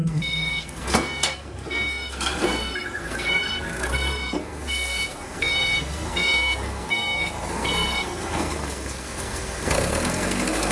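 Forklift's warning beeper sounding about twice a second, stopping about two-thirds of the way through, over the steady low rumble of the LPG forklift's engine: the alarm that warns people nearby while the truck moves.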